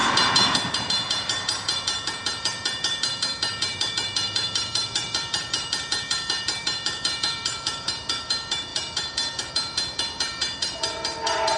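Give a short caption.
Railroad crossing bells ringing in a fast steady pulse as the gates come down.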